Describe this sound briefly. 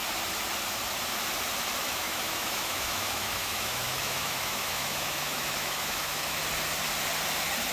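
Water pouring down a tiered man-made faux-rock waterfall into a pool.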